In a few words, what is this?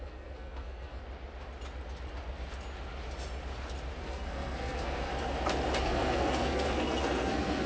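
freight train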